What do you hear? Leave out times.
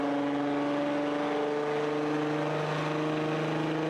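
Turbocharged 3.0-litre VR6 engine of a Golf 4 R32 running steadily under light load on a chassis dyno, with a loud exhaust note through its 3-inch exhaust with the flap open.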